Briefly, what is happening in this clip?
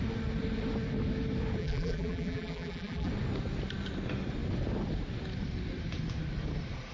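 Wind rushing over the microphone of a camera on a moving bicycle, with the rumble of tyres on asphalt.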